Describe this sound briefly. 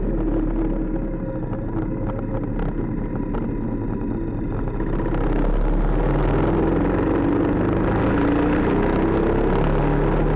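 Motorcycle engine running under way, with wind rumble on a camera mounted low by the front wheel. The engine pulls harder.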